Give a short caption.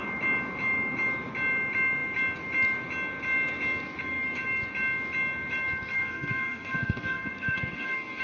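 Railroad crossing bell ringing with rapid, regular strikes while an approaching Amtrak train led by a Siemens SC-44 Charger locomotive sounds its horn for the crossing.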